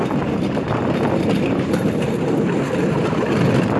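Bamboo train (norry) running along the rails: a steady, loud rumble from its small engine and wheels on the track, with wind buffeting the microphone.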